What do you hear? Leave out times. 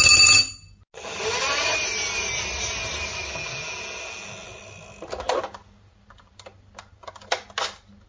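Glass marbles running through a wooden marble run.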